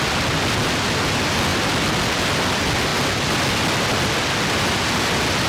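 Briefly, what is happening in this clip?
Loud, steady static hiss with no change throughout, the noise of the recording itself with no speech on it.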